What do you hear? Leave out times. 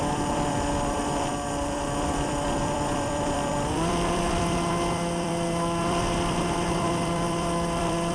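Brushless electric motor and propeller of a small RC flying wing, heard up close from a camera mounted on the airframe, running at a steady high-pitched whine.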